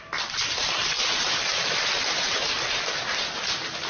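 Audience applauding: dense clapping that starts abruptly just after the start and thins out near the end.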